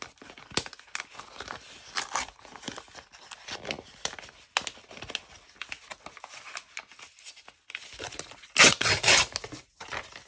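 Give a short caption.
Brown kraft paper package being torn open and handled by hand: paper rustling and crinkling.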